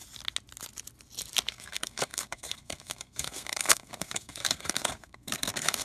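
Wax-paper wrapper of a 1987 Topps baseball card pack being torn open and peeled off the cards: a dense, irregular run of crackling and tearing, loudest a little before the four-second mark.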